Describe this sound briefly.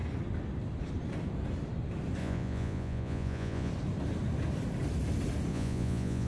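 Freight train of covered hopper cars rolling past close by: a loud, steady rumble of steel wheels on the rails.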